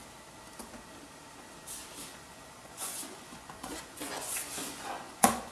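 Handling noises from the aluminium bottom cover of a MacBook Pro being pressed and shifted back onto the laptop: soft scrapes and rustles, a faint click, and one sharp click near the end.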